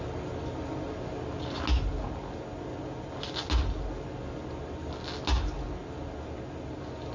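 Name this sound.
knife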